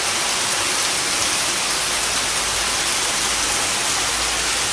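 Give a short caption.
Steady rain falling, an even hiss that does not let up, with a low rumble now and then.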